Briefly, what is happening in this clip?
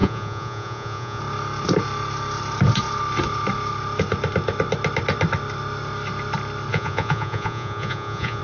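A metal spoon stirring oatmeal in a plastic container, with scattered sharp clicks and quick runs of taps against the container, over a steady low hum.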